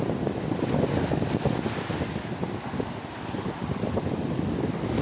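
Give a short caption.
Small sea waves washing up on a sandy beach, with steady wind buffeting the microphone.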